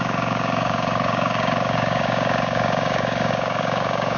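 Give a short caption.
Single-cylinder 10 hp diesel engine of a walk-behind power weeder running steadily under load as its tines till the soil, growing louder as it comes closer.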